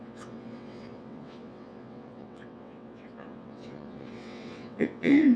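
Close-miked chewing of a sandwich mouthful, with small wet mouth clicks. About five seconds in comes a short voiced hum from the throat.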